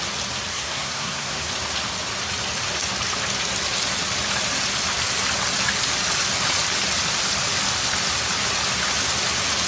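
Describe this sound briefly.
Hail and rain pelting the pavement, plants and roofs.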